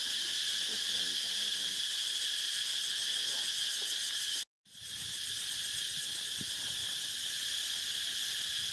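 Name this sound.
insects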